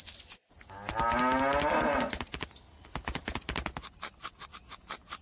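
A cow mooing once in a long call lasting about a second and a half, a recorded moo laid over toy cows. It is followed by a quick run of sharp clicks.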